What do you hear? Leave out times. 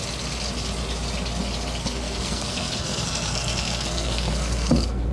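Kitchen tap running steadily into a measuring cup, filling it with cold water.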